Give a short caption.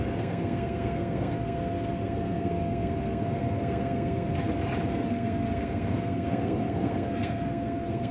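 Train running along the track, heard from the front of the train.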